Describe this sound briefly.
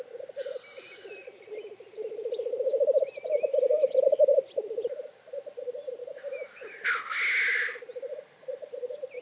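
Lekking male black grouse: a continuous rhythmic bubbling coo.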